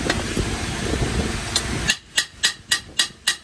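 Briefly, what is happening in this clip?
Sharp metallic taps and clinks of metal parts and tools over a steady low machine noise.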